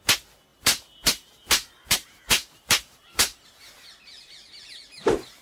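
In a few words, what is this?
bangs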